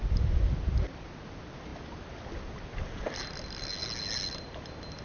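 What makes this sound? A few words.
microphone rumble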